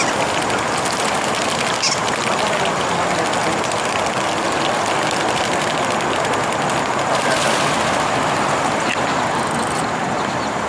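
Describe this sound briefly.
A flock of European starlings bathing together in a shallow puddle: steady splashing and fluttering in the water, with a few short clicks.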